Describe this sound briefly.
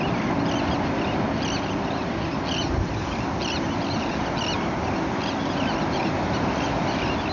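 Surf washing on a sand beach, with many short, high seabird calls scattered throughout.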